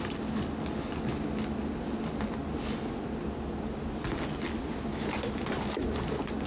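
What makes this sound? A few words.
voice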